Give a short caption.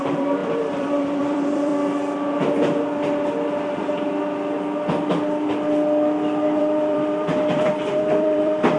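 Inside a Hakone Tozan Railway Odakyu 1000 series electric train car running between stations: a steady whine from the drive, with wheels clacking over rail joints.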